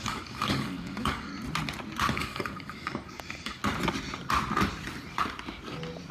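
A series of irregular clicks and knocks from things being handled, about a dozen of them, with the sharpest a little past one and a half seconds in and around three and a half to four and a half seconds in.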